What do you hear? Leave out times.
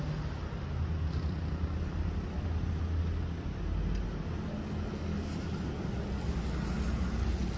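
Road traffic running steadily.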